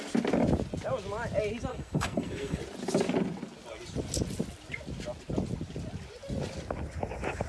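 Indistinct talk from several people, with a few sharp clicks in between.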